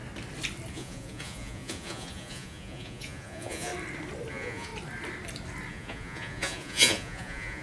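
Eating rice and vegetable curry by hand from a steel plate: soft wet mixing and squelching with small clicks of fingers and food against the metal plate, and one sharper, louder clink about six and a half seconds in.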